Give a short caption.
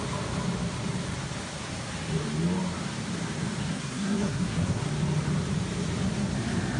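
A steady low hum and murmur.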